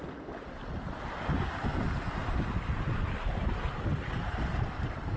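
Wind buffeting the microphone in low gusts, from about one and a half seconds in, over the steady wash of sea waves breaking on rocks.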